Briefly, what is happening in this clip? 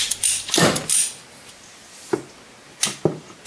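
A series of sharp metallic clicks, about a dozen with short gaps, from a freshly reassembled Rogers & Spencer percussion revolver whose action is being worked by hand.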